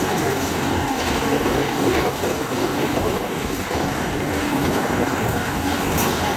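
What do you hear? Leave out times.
Kubota MU4501 tractor's four-cylinder diesel engine running steadily under load as it pulls a tined cultivator through dry soil.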